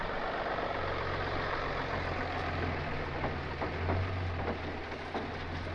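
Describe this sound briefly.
Pickup truck engine running as it tows a loaded flatbed trailer slowly across grass.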